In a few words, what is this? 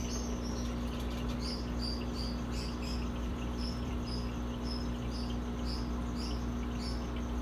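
animal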